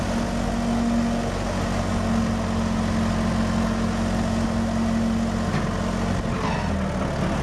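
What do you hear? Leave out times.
Ford 755A loader tractor's four-cylinder diesel engine running steadily, its pitch wavering up and down as the front loader raises and lowers the bucket.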